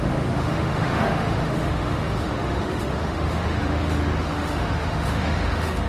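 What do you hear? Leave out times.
Steady low rumble of a box lorry's diesel engine running, over city traffic noise.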